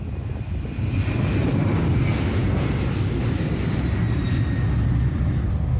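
Boeing 737 airliner's twin jet engines at takeoff thrust on the takeoff roll. The engine noise swells from about half a second in, with a high whine that falls slightly in pitch as the jet passes, then eases near the end.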